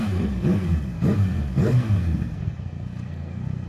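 An engine revved in a quick series of throttle blips, each rising and falling in pitch, about two a second. About halfway through it settles to quieter, steady low running.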